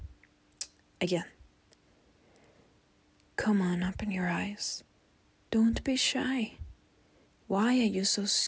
Speech > Solo speech
Female voice poem
A poem i wrote
speech, english, vocal, poem, woman, voice, female